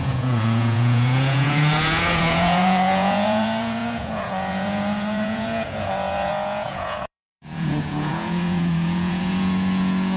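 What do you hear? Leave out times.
Rally car engines revving hard in three clips. In the first, the revs climb as a car pulls away.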